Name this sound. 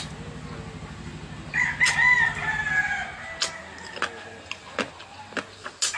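rooster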